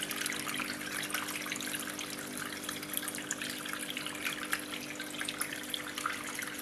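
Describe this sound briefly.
Small vivarium waterfall trickling and splashing down a rock wall.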